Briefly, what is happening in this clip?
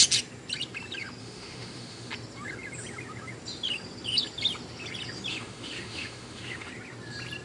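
Female budgerigar singing, a run of quick, high chirps and chattering notes that keeps going.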